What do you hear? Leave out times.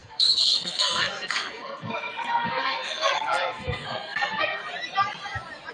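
Spectators talking in a large gymnasium, with a few irregular thumps like a basketball bouncing on the hardwood.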